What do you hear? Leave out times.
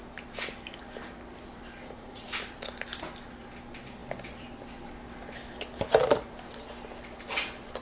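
Toddlers chewing juicy orange segments and blueberries.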